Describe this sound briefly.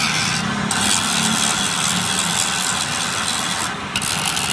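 Long-shaft grinder with an abrasive disc grinding the inside of a Massey Ferguson tractor differential housing: a steady metal-grinding hiss, broken several times by brief gaps.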